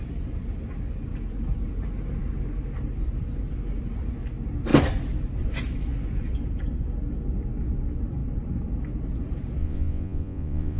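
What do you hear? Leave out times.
Pickup truck driving slowly, its engine and tyres making a steady low rumble heard from inside the cab.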